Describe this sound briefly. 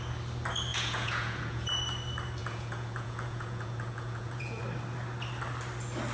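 Celluloid-type table tennis ball cracking off rubber paddles and bouncing on the table, each hit a sharp ping.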